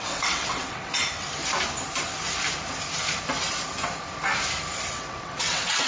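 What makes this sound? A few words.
pizza peel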